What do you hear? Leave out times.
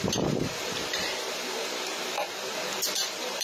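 A spoon clinking and scraping against a plate while eating.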